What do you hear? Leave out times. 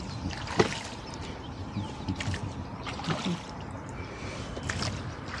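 Oars of a flat-bottomed rowboat being pulled.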